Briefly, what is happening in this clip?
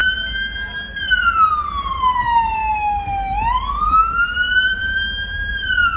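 Garda (Irish police) vehicle siren sounding a wail.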